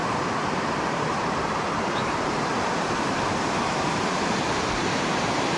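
Steady rush of river water spilling over small falls, an even hiss that holds without change.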